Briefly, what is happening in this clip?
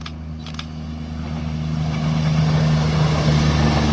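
A diesel multiple unit (KRD railcar set) passing.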